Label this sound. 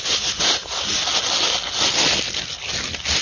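plastic bag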